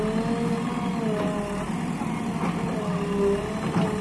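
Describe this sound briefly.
JCB backhoe loader's diesel engine running.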